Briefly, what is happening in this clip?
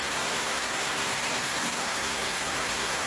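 Heavy rain falling steadily on wet grass and mud, with a stream of rainwater pouring down and splashing into the grass.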